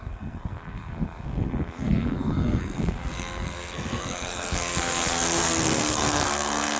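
Saito FA-62B four-stroke glow engine of a radio-controlled P-51B Mustang flying a pass overhead, its engine note climbing in pitch as it approaches and then dropping as it passes, about four and a half seconds in. Gusty wind rumbles on the microphone throughout.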